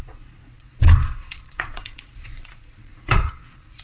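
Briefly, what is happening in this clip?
Heavy metal base-station transmitter unit being turned over on a workbench: about five dull thuds and knocks.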